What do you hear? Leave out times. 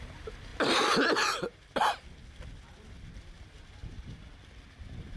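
A person coughing close to the microphone.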